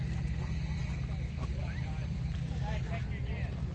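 Indistinct background voices of people talking in the pits, over a steady low rumble.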